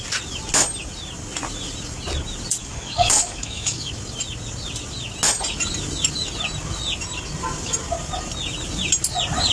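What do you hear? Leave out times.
Hammer blows on a hot-cut chisel, cutting a red-hot steel knife blank in half on an anvil.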